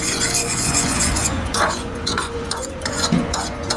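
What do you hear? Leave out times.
A fork stirring and scraping through a dry flour-and-cornstarch breading in a plastic mixing bowl: quick, irregular scrapes and light taps against the bowl.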